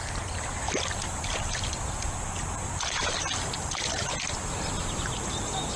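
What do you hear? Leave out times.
Creek water sloshing, with several short splashes as a small crappie is hooked, fights at the surface and is lifted out of the water.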